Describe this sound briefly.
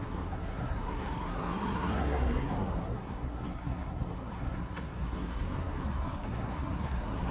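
City street traffic: a steady low rumble of road vehicles.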